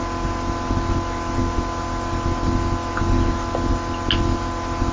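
Steady electrical hum with low background rumble, and a couple of faint ticks near the end.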